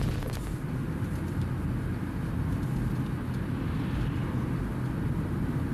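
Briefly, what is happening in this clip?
Car driving, heard from inside the cabin: a steady low rumble of engine and tyres on the road, with a few brief knocks.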